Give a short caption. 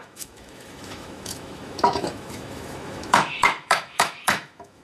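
Nails being pulled from pallet boards with a steel pry bar and a claw hammer: metal-on-metal taps and clinks as the bar is driven under nail heads, with grinding creaks as the nails are levered out of the wood.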